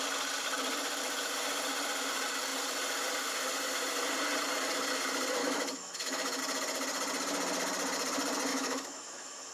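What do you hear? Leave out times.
Shopsmith wood lathe running steadily while a hand-held turning tool cuts a spinning wooden spindle, making a loud scraping hiss. The cutting noise drops away several times as the tool comes off the wood, leaving the motor's hum.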